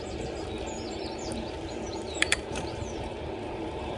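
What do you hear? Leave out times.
Bicycle rolling along a tarmac cycle path: steady tyre and riding noise with a faint hum.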